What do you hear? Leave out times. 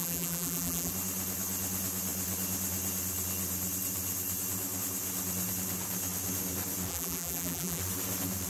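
Ultrasonic cleaning tank running with its liquid-circulation pump.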